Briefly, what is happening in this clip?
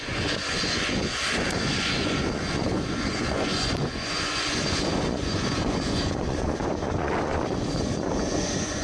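Jet engines of a FedEx Airbus widebody freighter on the runway: a steady rumble with a faint high whine.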